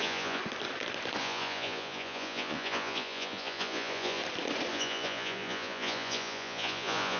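Several soccer balls being dribbled at once on an indoor court floor: many short, irregular taps and thuds of feet striking the balls, mixed with running footsteps.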